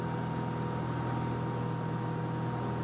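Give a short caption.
Cabin drone of a Cessna 182RG's six-cylinder piston engine and propeller in steady flight: a loud, even low hum with a thin steady whine above it.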